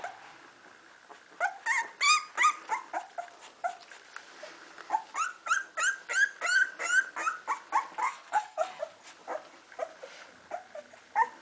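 Young puppy whining and squealing: a run of short, high calls that mostly fall in pitch, about two a second, starting about one and a half seconds in and tailing off near the end.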